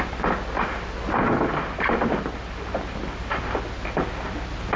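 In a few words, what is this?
handling noise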